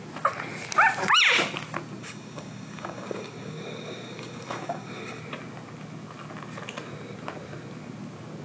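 Newborn border collie puppy squealing: a quick run of four or so short high cries about half a second in, the last and loudest a falling squeal, then only faint small clicks.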